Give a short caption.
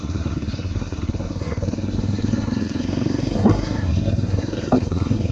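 Honda XR 250 Tornado's single-cylinder four-stroke engine running steadily as the bike is ridden, heard from the saddle, with a few sharp knocks.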